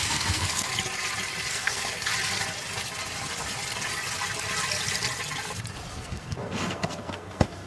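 Water poured from a bucket through a funnel into a plastic bin reservoir, a steady splashing pour that stops about five and a half seconds in. Near the end, a few knocks from the bin's plastic lid being handled.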